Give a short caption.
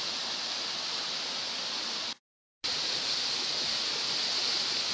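A tall, thin waterfall falling down a cliff of columnar basalt into a rocky pool: a steady hiss of falling water.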